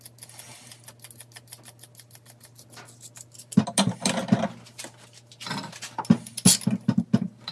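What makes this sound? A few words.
pipe fittings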